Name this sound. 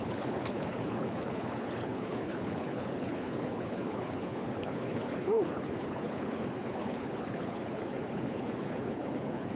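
water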